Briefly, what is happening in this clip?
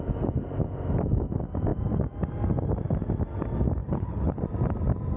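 Suzuki Burgman 650 maxi-scooter's parallel-twin engine running steadily at low road speed, with wind buffeting the microphone.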